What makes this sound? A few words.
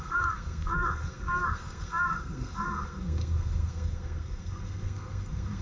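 crow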